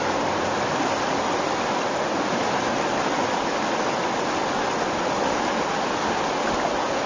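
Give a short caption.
Fast-flowing river rushing and splashing over rocks and riffles at its bank: a steady, unbroken rush of water.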